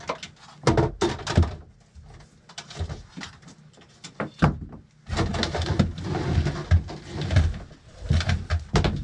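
Irregular knocks, clunks and rustling of cords and cables being gathered up off a carpeted bed platform, with a busier stretch of handling noise about five to seven seconds in.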